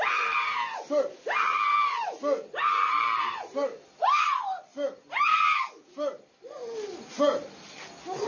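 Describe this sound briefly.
A woman screaming in about eight long, high-pitched cries, each arching up and falling in pitch.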